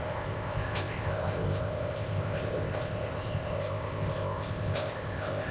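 Steady low machine hum with a faint steady whine above it, broken by two short clicks, about a second in and near the end.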